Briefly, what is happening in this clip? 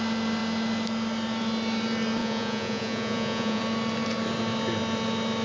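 TOS Teach-In lathe running with coolant flowing over the tool.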